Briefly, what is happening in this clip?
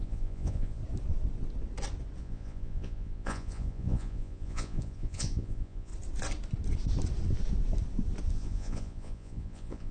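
Kittens play-fighting.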